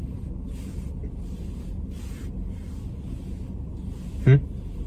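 Steady low hum in a car cabin, with faint hiss coming and going above it, and a brief low murmur from a person about four and a half seconds in.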